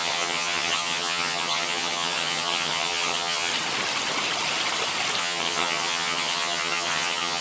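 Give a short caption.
Steady, unbroken rushing noise of running water.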